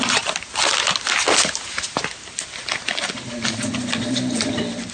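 Christmas wrapping paper crinkling and tearing in quick irregular rustles as a small dog noses and tugs a plush toy out of it, busiest about a second in. A low steady hum rises under the rustling for a couple of seconds near the end.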